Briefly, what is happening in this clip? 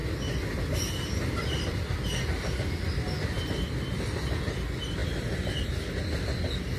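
Freight train of oil tank wagons rolling past, a steady heavy rumble of steel wheels on the rails with short, high wheel squeals coming and going.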